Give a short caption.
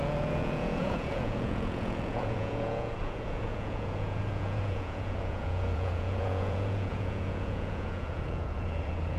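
Onboard sound of a Kawasaki Ninja ZX-4RR's 399 cc inline-four on its stock exhaust, riding slowly in traffic, its revs rising and falling several times as it pulls away and eases off. The hum of surrounding scooters and motorcycles runs underneath.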